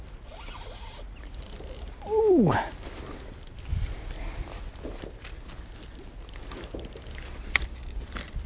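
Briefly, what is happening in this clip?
Spinning reel being worked and small clicks of tackle handling while a hooked fish, a small chub, is played on the line.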